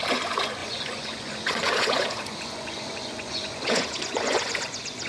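Hooked jundiá catfish splashing and thrashing at the water surface as it is reeled toward the bank. There are two sharp splashes, one at about one and a half seconds in and a louder one near four seconds.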